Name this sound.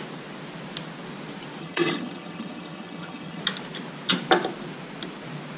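screwdriver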